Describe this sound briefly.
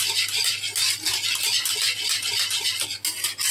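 Wire whisk beating a thin liquid chocolate mixture in a metal bowl.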